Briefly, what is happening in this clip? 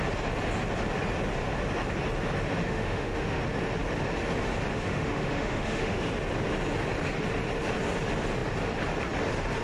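R160B subway car with Siemens propulsion running at speed, heard from inside the car: a loud, steady rumble of wheels on rail with a faint steady tone over it.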